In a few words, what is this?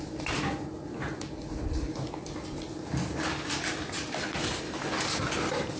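handling noise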